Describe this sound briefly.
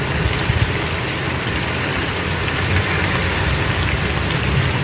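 Steady light rain falling, with scattered faint drop ticks, over a low uneven rumble.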